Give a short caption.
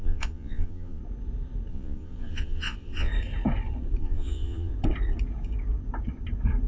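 Funicular car riding up its track, heard from inside the cabin.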